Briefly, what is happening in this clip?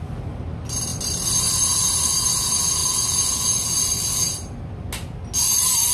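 Clicker (spool ratchet) of a big-game lever-drag fishing reel buzzing as the spool is spun fast, in three runs with short pauses between them. This is a check of whether the clicker is loud enough.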